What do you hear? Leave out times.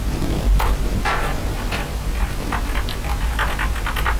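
A series of irregular light clicks and taps.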